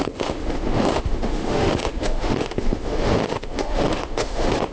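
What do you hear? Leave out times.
Crushed ice being bitten and chewed close to the microphone: loud, dense, irregular crunching that keeps up without a break.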